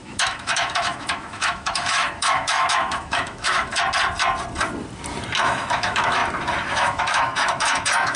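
Ratchet wrench clicking in quick bursts with short pauses, tightening the nuts of a U-bolt exhaust clamp on a muffler-to-tailpipe joint.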